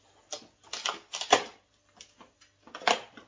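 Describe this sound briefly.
Cardboard packaging of a Pringles advent calendar being handled and opened: about a dozen irregular crackles and knocks.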